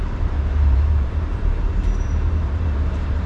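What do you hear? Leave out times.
Outdoor city street ambience with a low rumble that swells and eases unevenly, typical of distant traffic.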